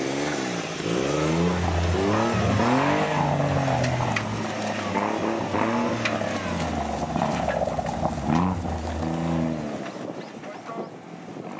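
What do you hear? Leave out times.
Suzuki Jimny's 660 cc three-cylinder turbo engine revving up and down under load as it crawls over steep, rutted dirt. The revs rise and fall in several separate bursts, with short lulls at lower revs between them.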